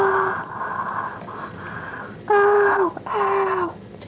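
A young person's voice giving three drawn-out wailing cries, each held on one pitch and sagging at the end; the first comes at once, the other two close together about two and a half seconds in.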